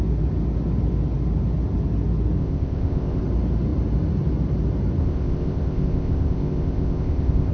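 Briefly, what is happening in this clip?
Airbus A321neo cabin noise: a steady low rumble of jet engines and airflow.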